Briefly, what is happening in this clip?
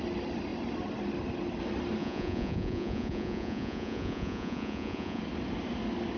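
KTX-I high-speed train at the platform, its running gear and electrical equipment giving a steady hum with a thin high whine.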